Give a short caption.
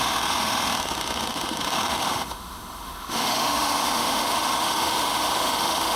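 Microcosm M29 two-cylinder model steam engine running slowly on steam from a butane-fired vertical boiler, a steady mechanical running sound.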